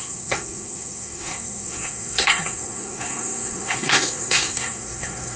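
A cat batting at a teaser wand: several short, sharp taps and scrapes of paw and claws against the furniture, the loudest about three and a half seconds in, over a steady high hiss.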